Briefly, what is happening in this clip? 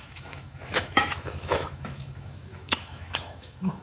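Two people eating chicken curry and rice with their hands: faint chewing and mouth smacks, with scattered short sharp clicks, a few of them louder, over a low steady hum.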